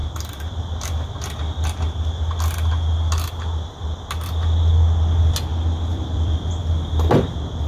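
Scattered metallic clicks from a wrench working the mounting bolts of an outboard's lower unit, over a steady chirr of crickets and a low rumble. One sharp, louder knock comes near the end.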